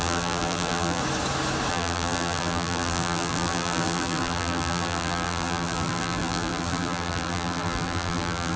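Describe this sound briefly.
Combine harvester running under load while it cuts and threshes a pea crop: a steady mechanical hum with several constant whining tones from the engine and threshing drives, holding even throughout.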